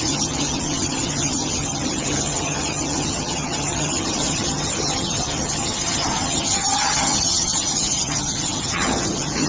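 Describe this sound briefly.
Industrial stainless-steel kitchenware tunnel washer-dryer running: a steady rushing hiss of high-pressure water spray and drying blowers over a low motor hum.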